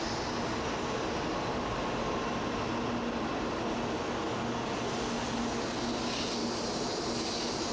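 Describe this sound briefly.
Tokaido Shinkansen train running on the track through the station: a loud, steady rail noise with a low hum throughout.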